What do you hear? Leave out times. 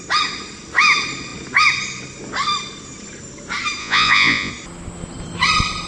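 Grey crow (Corvus tristis, the bare-faced crow) calling.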